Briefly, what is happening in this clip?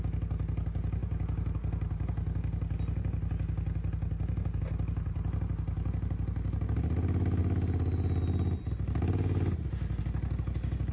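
ATV engine running steadily at a constant speed, with some clatter from the machine.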